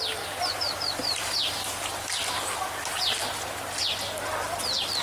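Small birds calling: a string of short, high chirps, each falling in pitch, coming irregularly. A few sharp clicks or splashes are mixed in, the strongest about two seconds in.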